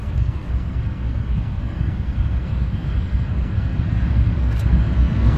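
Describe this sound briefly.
Norfolk Southern freight train's diesel locomotives approaching, a low engine rumble growing steadily louder.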